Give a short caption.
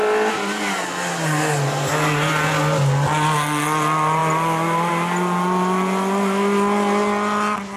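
Rally cars running flat out on a tarmac stage one after another. Each engine revs up and drops back with the gear changes and corners, with some tyre squeal.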